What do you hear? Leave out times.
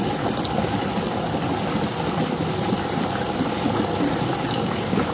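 Steady heavy rain: a dense even hiss of falling drops with scattered sharper drips and splashes.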